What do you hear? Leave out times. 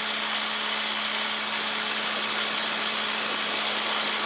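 Truck-mounted borewell drilling rig running while drilling, with compressed air blowing rock dust and cuttings out of the borehole. The result is a steady, even hiss with a constant hum underneath.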